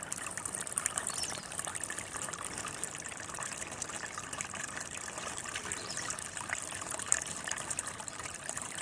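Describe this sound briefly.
A small stream of water trickling steadily and faintly.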